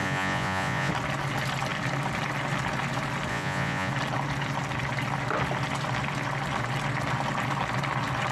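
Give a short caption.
Water bubbling steadily in the bottom of a pot under raw chicken pieces, with about eight sharp clicks of metal tongs knocking against the plastic bowl and the pot as drumsticks are picked up and moved.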